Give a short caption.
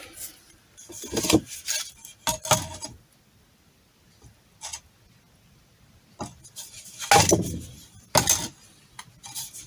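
Bricklaying with a steel trowel and old cored bricks: irregular sharp taps and metallic clinks as the trowel strikes and settles the bricks, with a few longer scrapes of the trowel through mortar.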